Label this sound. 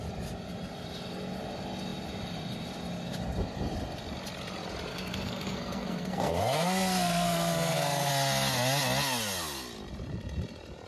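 chainsaw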